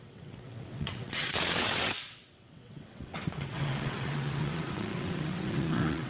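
Cordless impact wrench running in one short hammering burst of under a second, about one and a half seconds in, driving a swing arm nut tight, with a couple of short clicks before it. It is followed by a steadier, quieter low drone.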